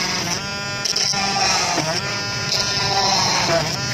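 Small electric hand drill running while its fine bit bores holes through a copper-clad circuit board. The motor's pitch sags and recovers as the bit loads up, with a few short harsh bursts, one about a second in and another near the middle.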